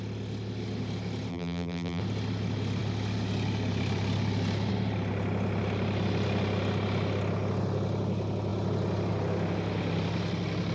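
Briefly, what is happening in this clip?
Combine harvester's heavy engine running at a steady speed, a loud, even, low drone that holds without change.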